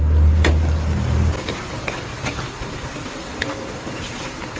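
A glass pan lid is lifted with a sharp clack, then a wooden spatula stirs pork, liver and vegetables in a nonstick pan, giving light scattered taps over a steady hiss of simmering. A low hum cuts off about one and a half seconds in.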